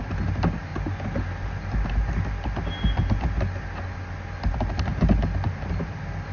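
Computer keyboard typing: irregular runs of key clicks over a low steady hum.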